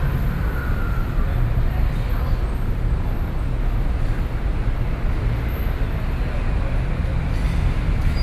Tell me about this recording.
Sitting in the park, In children's play area, Environmental sounds, Motorcycle sound, Traffic Sound, Binaural recordings, Zoom H4n+ Soundman OKM II